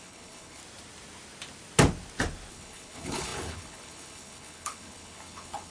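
Two sharp knocks about two seconds in as a bottle and a plastic measuring cup are handled on a wooden countertop, then a brief pour of castor oil from the measuring cup into a plastic tub, followed by a few light clicks.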